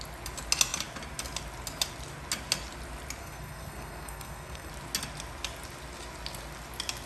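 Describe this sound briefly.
Cornstarch-coated pork tenderloin pieces deep-frying in a stainless steel pot of oil: a steady sizzle, with scattered sharp clicks now and then.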